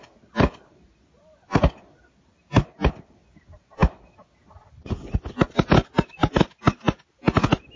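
Shotguns firing at a flock of flushed ducks. A few separate shots come in the first half, then a rapid, dense volley of many overlapping shots from about four and a half seconds in, more than one gun could fire.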